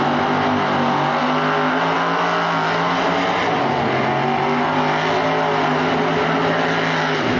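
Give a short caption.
Pro Nitrous drag cars' nitrous-fed V8 engines held at high revs with a steady, even pitch during a burnout.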